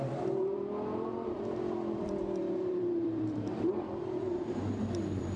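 Supercar engine heard from inside the cabin, running steadily with its note falling slowly as the car decelerates, with a brief sharp noise about four seconds in.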